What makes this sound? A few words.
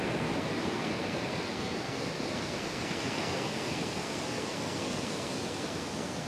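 ocean waves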